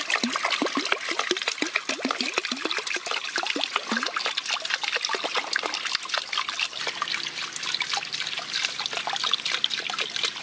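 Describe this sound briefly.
Water trickling and splashing steadily as a small bamboo water wheel spills into a pool.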